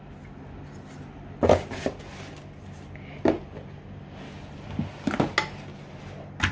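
Replica Akrapovic motorcycle exhaust mufflers knocking and clinking against each other and the table as they are handled and set down. It is a handful of separate clanks, the loudest about one and a half seconds in.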